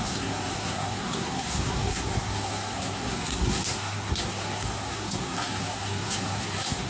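Eating by hand: chewing and lip-smacking, with scattered short sharp clicks as mouthfuls of biryani are taken from plates with the fingers, over a steady low hum.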